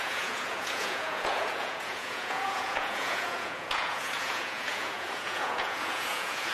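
Crowd noise in an ice hockey arena: spectators clapping and calling out during play, with a sharp knock a little past halfway.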